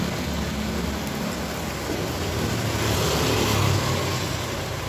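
Steady background noise with a low hum, swelling a little about three seconds in.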